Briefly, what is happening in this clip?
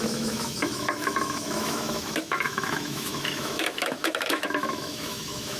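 Small plastic balls rolling along wooden bench slats and clattering into a plastic toy garage's bins, in several bursts of rapid rattling clicks over a steady outdoor hiss.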